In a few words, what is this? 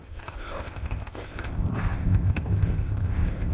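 wind noise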